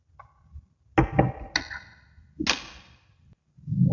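Tiny magnetic balls clacking against each other as a magnet-ball plate is lifted and set onto a magnet-ball structure. A faint tick comes first, then three sharp clacks just after a second in, and another with a short ring near three seconds.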